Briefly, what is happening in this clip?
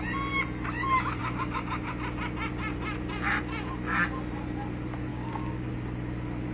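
Domestic geese honking.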